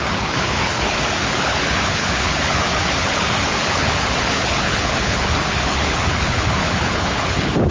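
Steady rushing noise, with a brief low thump just before the end.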